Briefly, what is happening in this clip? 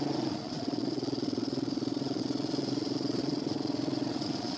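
A vehicle travelling on a gravel road, heard from on board: loud wind on the microphone and road noise.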